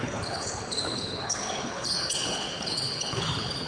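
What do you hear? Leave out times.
Basketball game on a hardwood court: sneakers squeaking in short, high chirps and the ball bouncing, in a large echoing hall.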